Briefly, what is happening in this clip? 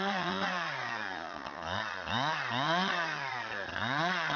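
Gas chainsaw cutting into a fallen tree trunk. It runs at a steady high pitch.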